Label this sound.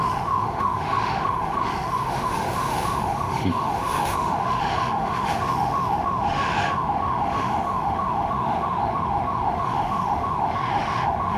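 security alarm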